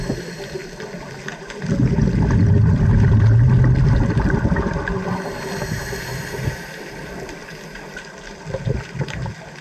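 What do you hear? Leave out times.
Scuba diver breathing through a regulator underwater: several bouts of low bubbling as exhaled air streams out, with a brief hiss of inhalation between some of them.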